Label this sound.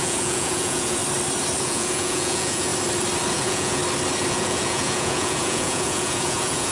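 bandsaw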